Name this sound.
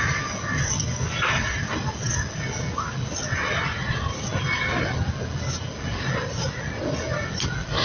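scissors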